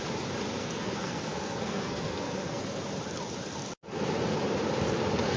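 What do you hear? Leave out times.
Steady rushing noise of wind and a moving vehicle on a phone microphone, driving through a burning forest.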